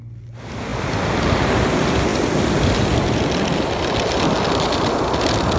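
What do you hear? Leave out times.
Ocean surf breaking on a beach, with wind buffeting the microphone.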